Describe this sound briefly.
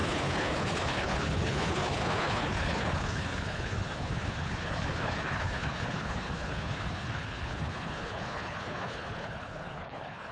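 A Boeing 767-300ER airliner landing, its twin turbofan engines and rushing airflow growing louder as it touches down.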